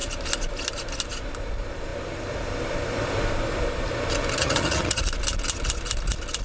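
A loud, uneven low rumble under quick runs of small plastic clicks and rattles as a muzzleloader powder bottle is handled: one spell at the start, a quieter stretch, then another from about three and a half seconds in.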